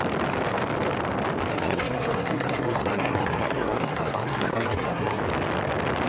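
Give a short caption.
Steady rushing wind on the microphone of a camera mounted outside a moving car, mixed with road noise.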